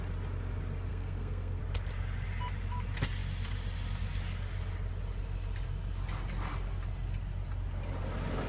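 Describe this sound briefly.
Semi-truck diesel engine idling steadily, with a few sharp clicks over it.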